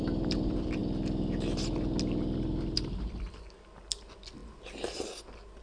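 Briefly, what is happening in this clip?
Machine noise from workers nearby.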